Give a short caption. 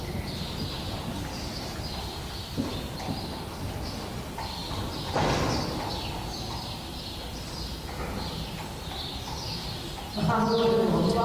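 Hoofbeats of a Friesian horse in harness on the arena's sand footing, with the low rumble of a four-wheeled driving carriage rolling behind. A few sharper knocks sound.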